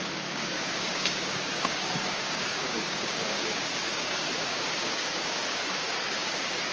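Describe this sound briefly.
Steady outdoor hiss with a few brief, sharp clicks.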